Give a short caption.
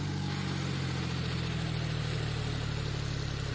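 John Deere 5036D tractor's three-cylinder diesel engine running at a steady low idle.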